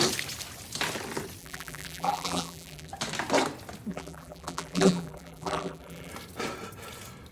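A man vomiting and retching in several short, wet, gagging heaves, each a second or so apart.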